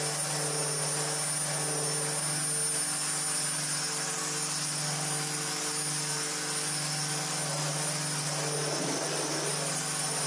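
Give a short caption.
Dual-action orbital polisher running steadily with its pad pressed on car paint, compounding out scratches.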